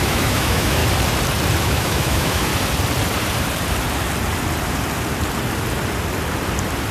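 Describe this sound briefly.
River water rushing across the slatted bamboo platform of a yana fish weir: a loud, steady hiss of flowing and splashing water.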